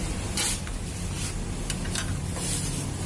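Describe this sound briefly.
Wire-harness connectors being handled on a Canon iR photocopier's DC controller board.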